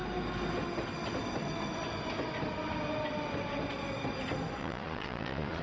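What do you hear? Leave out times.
Metro trains running past at track level. First one train rolls by.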